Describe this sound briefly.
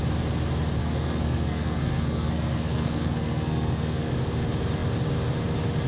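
Light aircraft's engine and propeller in steady cruise, a constant drone with the rush of airflow, heard from inside the cabin.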